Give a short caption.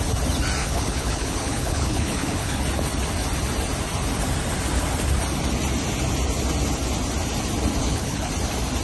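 Steady outdoor background noise with a low rumble.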